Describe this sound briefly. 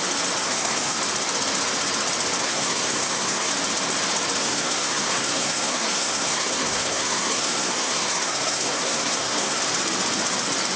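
Warner & Swasey servo pindrafter running steadily while drafting wool sliver: a fast, dense mechanical clatter with a strong high hiss.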